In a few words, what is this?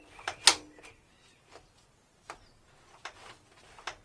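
motorcycle grip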